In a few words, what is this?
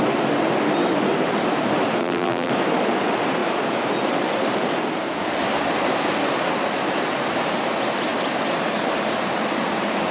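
ambient noise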